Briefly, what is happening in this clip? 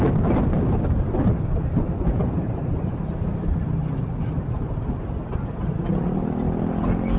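Heavy wind rush over the microphone with a vehicle engine running underneath.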